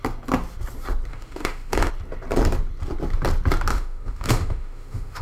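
A shipping package being cut and torn open with a plastic comb: irregular crinkling, scraping and tearing with many sharp little rips and clicks.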